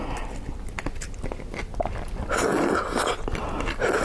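Close-up eating sounds from a person eating braised beef bone marrow: wet mouth clicks and chewing, then two longer slurping sucks about two and a half and four seconds in as the marrow is drawn from the bone held to the lips.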